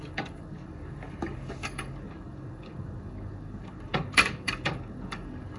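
Light clicks and taps from handling the fiberglass sections of a Diamond X510HDM antenna and their metal fittings as they are fitted together, with a quick run of sharper clicks about four to five seconds in.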